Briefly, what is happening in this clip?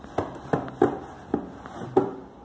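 Cardboard boxes being handled on a wooden table: irregular knocks and scrapes as a boxed hot air station is pulled out of its shipping carton and set down.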